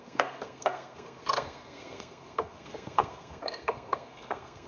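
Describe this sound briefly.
Metal parts knocking and clinking as a gloved hand works among the engine and transmission under a garden tractor: a string of short, sharp clanks.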